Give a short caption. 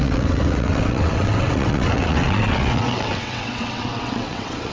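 An ATV engine running close by, with a low steady rumble.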